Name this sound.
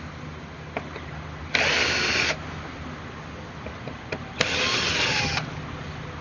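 cordless drill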